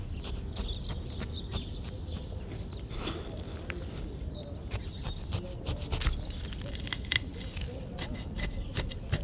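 Hands and a metal garden trowel digging in soil and dry leaves: a continuous scatter of small crunches, crackles and scrapes.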